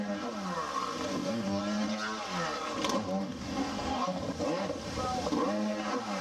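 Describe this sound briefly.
Stand-up jet ski engine revving hard.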